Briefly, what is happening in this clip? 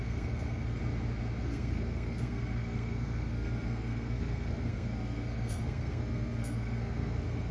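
Steady low mechanical hum of a small gym room, broken by a few sharp metallic clinks and knocks from a cable weight machine's stack and fittings as it is worked.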